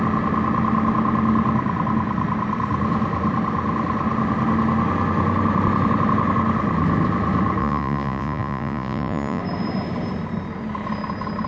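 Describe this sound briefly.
Cummins ISL9 diesel engine of a 2011 NABI 40-foot transit bus, heard on board with the air conditioning off, running under way with a steady whine.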